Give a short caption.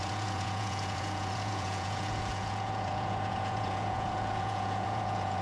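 A John Deere tractor's engine running steadily under load while it pulls and drives a PTO-driven mower through dry grass, with a steady high hum over the engine note.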